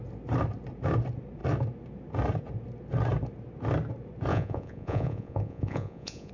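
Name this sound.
can opener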